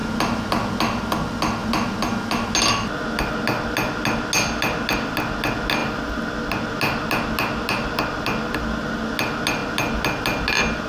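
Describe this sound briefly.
Cross-peen hammer tapping small pieces of copper on a steel anvil.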